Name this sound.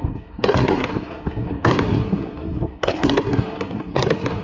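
fireworks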